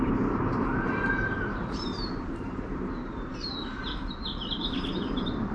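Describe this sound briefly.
A KC-135 jet's engine rumble fading steadily as it passes over and moves away, with small birds chirping repeatedly over it.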